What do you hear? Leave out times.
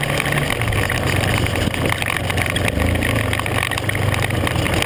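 Off-road vehicle engine running steadily on a gravel dirt road, its pitch rising and falling slightly as the throttle changes. A constant rush of wind and tyre noise runs under it.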